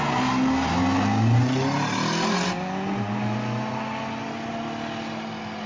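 Two cars accelerating flat out side by side down a drag strip, their engines climbing in pitch and dropping back at each gear change. About two and a half seconds in, the sound switches abruptly to the cars farther off, their engines still rising in pitch and fading away.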